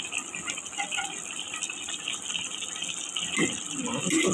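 Pot of rice and water boiling, a faint steady bubbling. About three seconds in there is a click, then a louder burst of noise near the end.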